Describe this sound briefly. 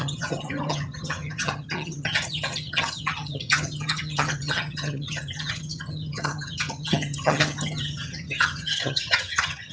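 Several puppies and dogs lapping liquid from a trough: a quick, uneven run of wet tongue-clicks and slurps.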